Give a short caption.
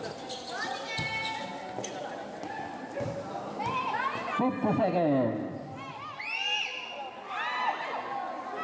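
Basketball being dribbled and players' shoes on a concrete court.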